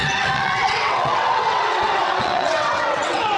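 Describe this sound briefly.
Basketball game play in a gym: the ball bouncing on a hardwood court as players dribble, with voices calling out over it, all echoing in the hall.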